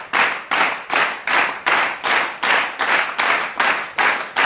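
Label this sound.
applause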